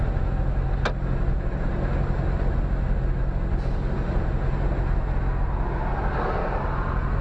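Engine idling steadily, heard from inside the stationary vehicle, with a single sharp click about half a second in. Near the end a rush of traffic noise swells briefly over the hum.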